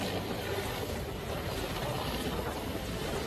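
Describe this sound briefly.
Mi-17 twin-turbine military helicopter hovering low, its rotor and engines running with a steady, loud noise.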